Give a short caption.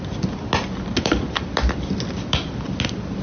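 Knife cutting and shaving a bar of hard, dry soap: a steady run of sharp cracks and crunches as chips break off, with stretches of dry scraping in between.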